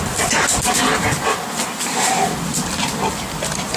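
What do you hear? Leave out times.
German shepherd pawing and chasing an apple across brick paving: a run of sharp clicks and scrapes from its claws and the apple knocking on the bricks, with a few short whines.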